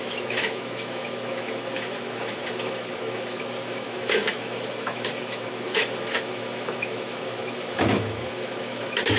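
Clatters and knocks of a plastic aquarium siphon tube, hose and bucket being handled during a water change, over a steady hiss. The two heaviest knocks come near the end.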